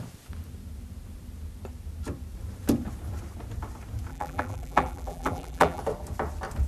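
Phillips screwdriver turning a screw up through the dishwasher's mounting bracket into the underside of a wooden countertop: a run of light, irregular clicks and ticks, sparse at first and coming thicker from about three seconds in.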